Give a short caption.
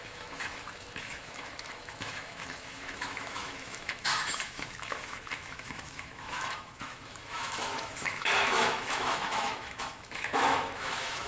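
A hand kneading soft butter and oil in a plastic bowl: quiet squishing and squelching.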